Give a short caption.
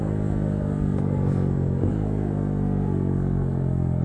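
TVS Apache RTR 200 4V's single-cylinder engine on the move, its pitch climbing under throttle and stepping down suddenly several times as it shifts or rolls off.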